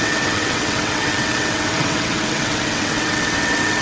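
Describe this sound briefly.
Spindle motors of a six-head CNC router running together: a steady hiss overlaid with several steady whining tones that fade in and out.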